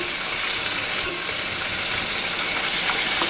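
Green papaya and sardines sizzling as they sauté in a pan, a steady hiss, with a utensil knocking against the pan a few times as they are stirred.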